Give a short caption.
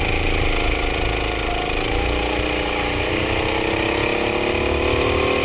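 Go-kart engine running hard under racing load, its pitch rising and falling as the kart accelerates down the straights and lifts off for the corners.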